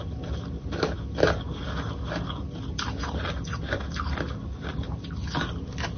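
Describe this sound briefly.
Close-miked mouth biting and crunching hard ice, with irregular sharp crunches, clusters of chewing and some scraping between bites. A steady low hum runs underneath.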